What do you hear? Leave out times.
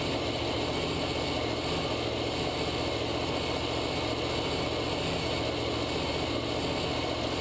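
V8 race engine on an engine dyno, idling steadily with no revving.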